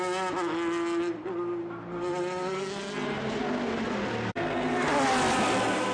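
Lamborghini Murciélago GT1 race car's V12 engine at full race pace, its pitch wavering with throttle and gear changes out of a corner and then climbing. About four and a half seconds in, a car passes close and loud, its pitch falling as it goes by.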